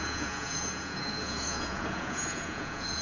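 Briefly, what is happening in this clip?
KiHa 110 diesel railcar passing at close range, its engine running under continuous rail rumble.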